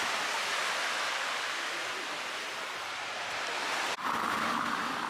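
Surf breaking on a sandy beach: a steady rushing wash of waves, broken by a sudden short gap about three and a half seconds in, after which it comes back a little louder.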